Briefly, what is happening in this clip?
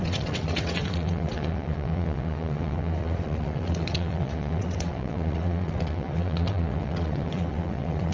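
Instant yakisoba noodles crackling and popping in a frying pan as the cooking water boils off.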